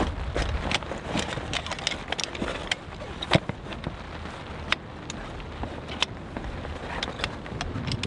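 A folding camp chair being pulled from its fabric stuff sack and unfolded: the sack rustles and the frame's poles click and knock as they swing open. The clicks come irregularly, with the loudest knock about three and a half seconds in.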